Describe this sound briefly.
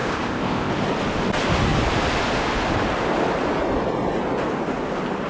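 River rapids rushing in a steady wash of water noise, with wind buffeting the microphone.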